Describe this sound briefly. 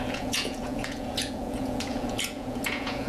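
Close-up eating sounds: wet chewing, smacking and squishing of sauce-covered seafood, with scattered small clicks and taps of shell and utensils, over a steady low background hum.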